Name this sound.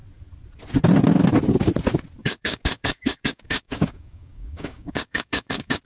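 metalwork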